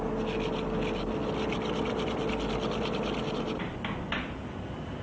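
Cowrie shells rattled in the hands for Ifá divination, a fast, evenly repeated scratchy rattle that stops a little before three and a half seconds in, over a steady hum.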